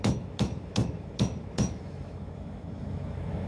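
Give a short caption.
Metallic knocks and clanks on a stainless-steel tanker top and its expanded-metal catwalk.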